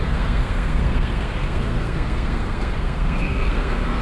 中山區永安里, Taipei city - walking in the Street
walking in the Street, Traffic Sound, Sunny mild weather
Please turn up the volume
Binaural recordings, Zoom H4n+ Soundman OKM II